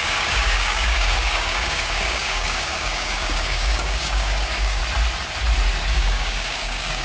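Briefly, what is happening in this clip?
Pieces of chicken back deep-frying in a pot of hot oil: a steady sizzle.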